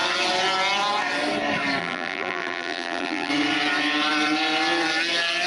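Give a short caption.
Racing motorcycle engines at high revs as bikes pass on the track, one after another, their pitch rising and falling as they brake, shift and accelerate.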